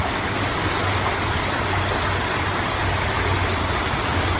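Shallow stream running over rocks: a steady rush of water.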